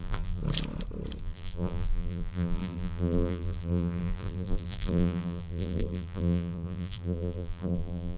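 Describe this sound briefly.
Porcupine eating, close up.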